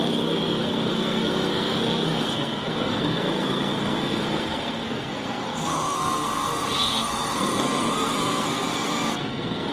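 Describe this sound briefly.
Small electric hydraulic pump of a scale RC tipper semi-trailer whining steadily as the dump body tips, under a low hum.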